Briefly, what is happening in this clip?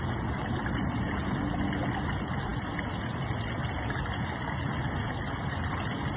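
Water from a newly started pond pump spilling over a flat waterfall stone and splashing into a garden pond, a steady rushing sound with a low hum underneath.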